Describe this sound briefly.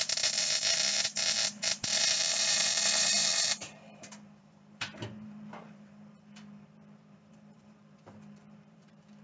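Electric arc welding on the sheet-metal floor of a truck cab.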